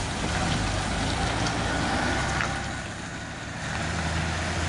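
Loaded multi-axle goods truck's diesel engine running with a low, steady hum as the truck drives slowly past and away. The hum drops a little about three seconds in, then strengthens again near the end.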